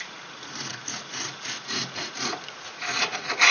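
Kitchen knife sawing through a tomato held over a wooden cutting board: a run of faint, quick scraping strokes, several a second, growing louder near the end.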